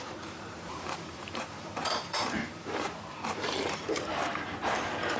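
Metal spoons and chopsticks clinking and scraping irregularly in earthenware ttukbaegi pots of bone soup, with the soft sounds of people eating.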